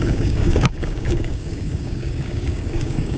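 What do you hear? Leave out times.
Mountain bike rolling over a dirt trail, a steady low rumble from the tyres and the ride.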